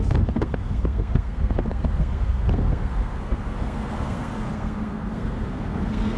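Inside a moving car: a steady low rumble of engine and road noise, with wind on the microphone and a few light clicks in the first half.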